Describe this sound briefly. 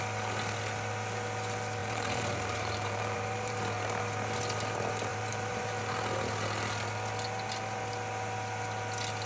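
Stump grinder running steadily under load with a constant deep hum as its cutter wheel grinds a small tree stump.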